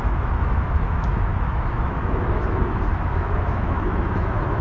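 Wind buffeting the microphone: a steady, ragged low rumble.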